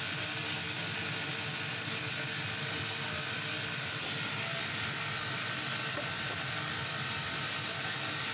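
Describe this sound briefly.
Steady hiss of compressed air from a gravity-feed spray gun spraying gloss polyurethane finish onto a wooden bookshelf.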